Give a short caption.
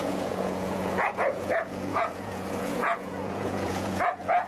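A dog barking over and over in short bursts, in irregular clusters, at a running lawn mower. The mower's steady engine hum runs underneath.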